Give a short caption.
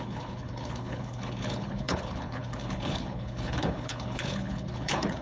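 1915 Altorfer Brothers copper rocker-tub washing machine running: a steady motor hum under the drive rocking the copper tub back and forth.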